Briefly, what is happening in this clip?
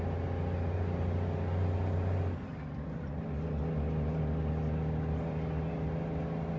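Cummins N14 inline-six diesel of an International truck, heard from inside the cab while driving. Its note changes in steps several times, with two short dips where the engine eases off before pulling hard again, as the truck works through its 13-speed gearbox.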